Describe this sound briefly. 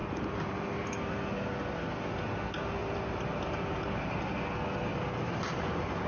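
Steady mechanical drone of a running engine or motor, with a low hum.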